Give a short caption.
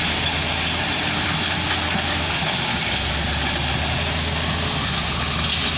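Crawler bulldozer's diesel engine running steadily under load as its blade pushes rock and soil.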